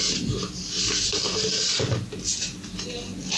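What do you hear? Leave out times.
Pokémon trading cards being handled and sorted by hand: soft rustling and light clicks of card stock against card stock.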